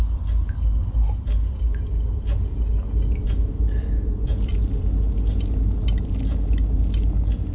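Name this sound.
rumble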